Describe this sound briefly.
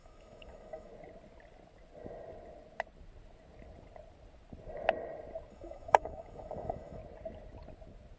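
Muffled breathing of the swimmer filming, heard underwater.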